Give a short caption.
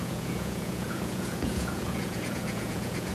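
Graphite pencil drawing on paper: faint scratching strokes over a steady low hum.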